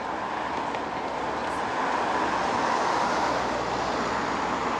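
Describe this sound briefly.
Road traffic passing close by.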